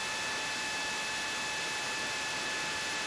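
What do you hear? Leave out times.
Onboard recording of a Hardcore 44 FPV wing's Cobra 2814 brushless motor and APC 6x5.5 propeller at speed: a steady high whine under a loud, even rush of wind on the microphone.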